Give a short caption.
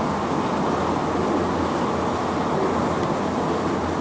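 A steady low rumble of an engine running without change.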